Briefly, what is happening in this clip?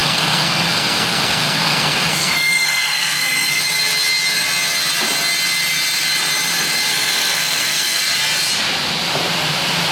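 Elcon vertical panel saw starting up and cutting through an OSB sheet.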